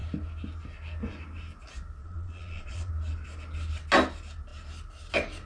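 Paintbrush dabbing and rubbing acrylic paint onto a stretched canvas, a faint scratchy brushing with a few soft taps, laying a second coat over the painted sand. Two brief, louder sharp sounds come about three and a half and five seconds in.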